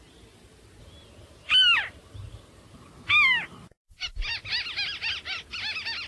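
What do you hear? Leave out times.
White-browed crake (tikusan) calls from a bird-catchers' lure recording.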